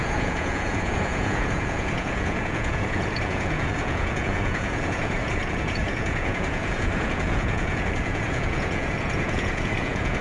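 Steady rumble of wind and road vibration on a bicycle-mounted action camera's microphone while riding.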